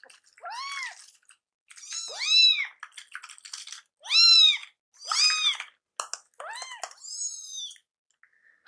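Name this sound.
kitten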